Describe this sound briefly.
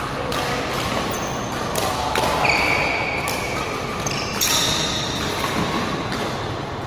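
Badminton rally.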